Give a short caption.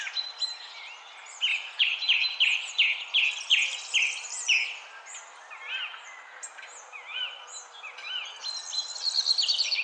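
Songbirds singing and chirping, a near-continuous mix of high chirps and rapid trills from several birds, over a steady background hiss.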